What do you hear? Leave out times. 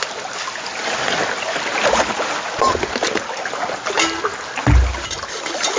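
Metal clinks and knocks as a small folding steel stove.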